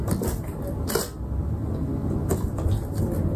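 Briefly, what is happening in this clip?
Irregular clicks and crinkles of cardboard as a cat pushes its head through and paws at a torn hole in a cardboard sheet, over a steady low hum.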